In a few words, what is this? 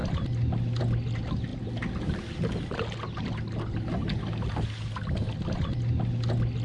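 electric outboard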